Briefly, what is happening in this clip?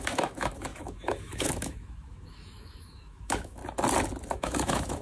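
Small plastic Pokémon Moncolle figures clattering against each other and the clear plastic storage box as a hand rummages through them.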